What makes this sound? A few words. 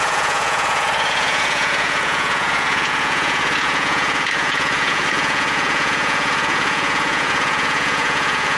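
truck engine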